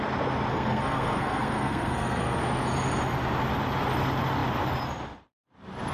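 City street traffic: a vehicle engine running with a steady low hum over road noise, with no revving. It cuts out to silence for a moment near the end.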